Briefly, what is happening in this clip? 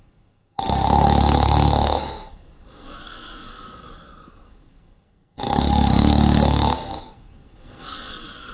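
Shar Pei snoring in its sleep.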